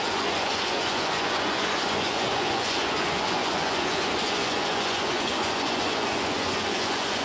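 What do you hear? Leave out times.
Big Thunder Mountain Railroad mine-train roller coaster rolling along its track, heard from a seat on board: a steady, unbroken rush and rumble of wheel and track noise.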